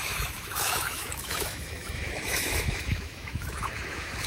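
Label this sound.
wind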